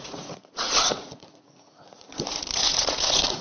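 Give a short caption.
Hands opening a Panini Prizm basketball hobby box: its wrapping and foil packs crinkling and tearing in irregular rustling bursts.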